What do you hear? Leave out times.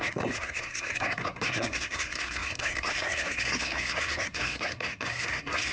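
A fork beating eggs in a bowl: quick clicking and scraping of the tines against the bowl's side.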